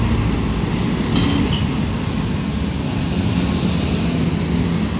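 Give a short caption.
A large intercity coach's diesel engine running as the bus passes close by and pulls away.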